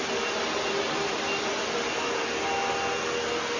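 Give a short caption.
Hoover Tempo Widepath upright vacuum cleaner running steadily on a bare concrete floor: a constant motor drone with a steady hum and a faint high whine.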